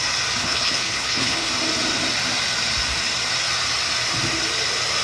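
Steady hiss of water running from a bathroom sink tap.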